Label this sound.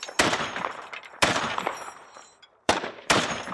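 machine gun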